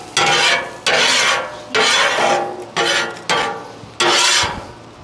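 A metal spatula scraping across a flat-top griddle in about seven quick strokes. Each stroke starts sharply and fades in about half a second, and the strokes stop about a second before the end.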